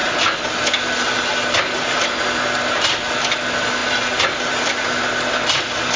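Surface grinder running, its abrasive wheel grinding a heat-treated steel knife blank as the table travels back and forth: a steady motor hum with short rasping hits about every half second. The wheel is catching only the high spots, because the blank has warped slightly in heat treat and is bumpy, not yet flat.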